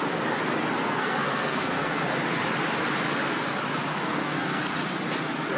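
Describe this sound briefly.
Steady rushing outdoor background noise, with a few faint clicks.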